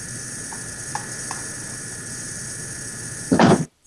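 Low steady hum and hiss of an open microphone on a video call, with a few faint clicks. About three and a half seconds in comes a short, loud noise, and then the sound cuts out completely for a moment.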